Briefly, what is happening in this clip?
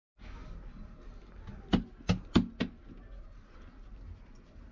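Tandoori naan dough being slapped from hand to hand to stretch it flat: a few scattered slaps.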